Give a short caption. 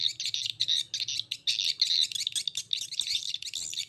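Recorded swiftlet lure call played through a pair of horn tweeters: dense, shrill, rapid twittering and chirping of young edible-nest swiftlets, the chasing and mating calls used to draw swiftlets into a nesting house.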